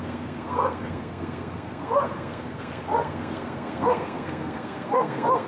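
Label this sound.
dog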